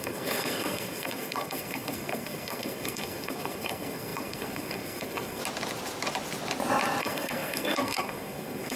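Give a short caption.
A ratcheting hand driver clicking in small, uneven runs of ticks as a screw is tightened into the brush box of a Lucas ACR alternator.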